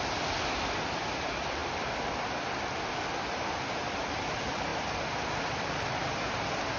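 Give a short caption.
Heavy rain pouring down steadily on the street and the awning overhead.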